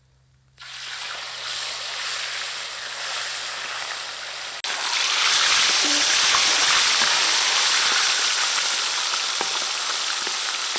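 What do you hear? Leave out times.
Fish frying in hot oil in a wok.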